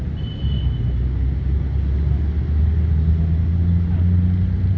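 Aircraft engines running, a low steady rumble that grows a little louder in the second half. A brief high tone sounds about half a second in.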